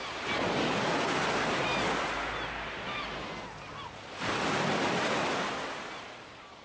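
Sea surf breaking and washing over a pebble beach, two surges about four seconds apart, then fading out.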